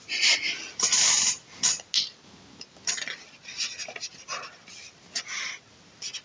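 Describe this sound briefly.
Paper pages of a book being handled and turned.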